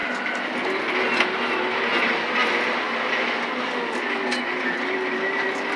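Komatsu HM400 articulated dump truck heard from inside its cab while driving on a dirt haul road. The diesel engine and drivetrain run steadily under load, with a thin high whine and small rattles of the cab. The engine note shifts in pitch about halfway through.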